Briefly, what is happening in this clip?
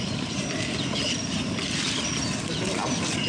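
Small animals calling: short, high chirps repeated many times over a steady low noise.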